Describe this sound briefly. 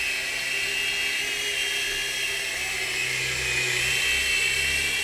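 Mini 3-channel electric RC helicopter (DFD F103 flown without its turbines) in flight, its rotors and little electric motors giving a steady high-pitched whine.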